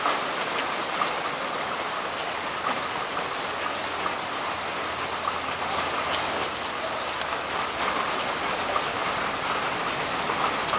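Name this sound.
rain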